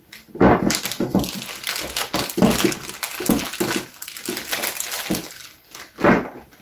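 Clear plastic packaging crinkling and rustling as a hydraulic disc brake lever, hose and caliper are handled on it. Near the end come a sharp knock and a second short clatter.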